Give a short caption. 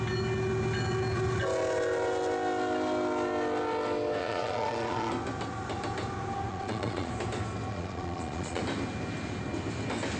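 Union Pacific intermodal train led by a GE C45ACCTE (ES44AC) locomotive sounding its air horn.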